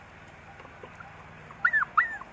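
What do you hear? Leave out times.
A dog whimpering.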